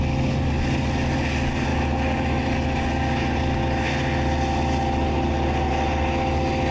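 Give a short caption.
Long Island Rail Road DM30AC diesel locomotives running under power as the train pulls away.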